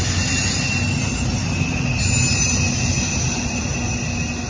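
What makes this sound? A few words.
freight train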